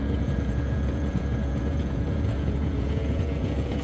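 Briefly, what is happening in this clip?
Compact tractor engine running steadily as the tractor drives along scraping snow.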